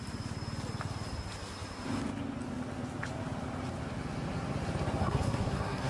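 A motor running steadily with a low, rapidly pulsing hum that grows louder toward the end.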